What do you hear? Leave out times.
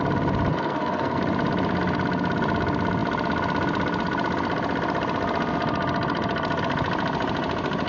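The single-cylinder diesel engine of a two-wheel walking tractor, running steadily under load while it pulls a loaded trailer.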